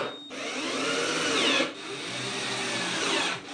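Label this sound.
cordless drill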